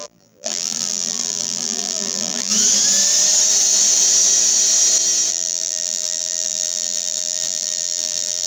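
Corded electric hand drill boring into a steel bolt clamped in a vise, a loud steady high-pitched drilling noise with a whining tone. It starts about half a second in, after a brief steady hum and a short break.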